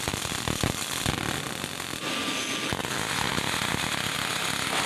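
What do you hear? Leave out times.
Robotic MIG welding arcs on a steel scaffold plank, with a steady, dense crackle and sputter of the welding arc.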